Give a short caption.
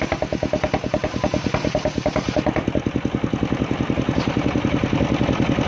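Engine-driven circular sawmill blade cutting lengthwise through a coconut log.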